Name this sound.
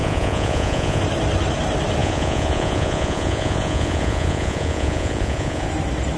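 traffic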